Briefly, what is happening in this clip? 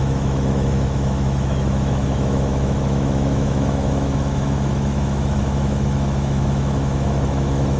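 Cessna 150's four-cylinder Continental O-200 engine and propeller running steadily in flight, heard as a loud, even drone inside the small cabin.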